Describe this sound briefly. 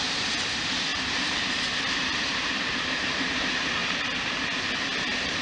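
Freight train hauled by a Renfe class 251 electric locomotive passing close by: its wheels and wagons make a loud, steady rolling rush.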